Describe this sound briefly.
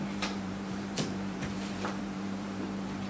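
Playing cards being handled and put down on a table: a few short, light taps and clicks.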